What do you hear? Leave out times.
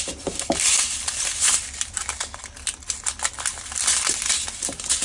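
Close-up crinkling of small plastic bags, with tiny resin diamond-painting drills rattling and plastic bead bottles and caps clicking as the drills are moved into the bottles.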